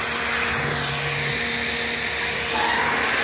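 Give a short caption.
CNC plasma cutter torch cutting steel plate with a loud, steady hiss.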